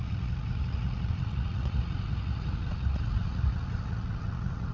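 An engine idling steadily, its sound mostly a low rumble.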